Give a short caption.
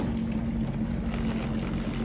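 Jet ski engine idling with a steady low hum.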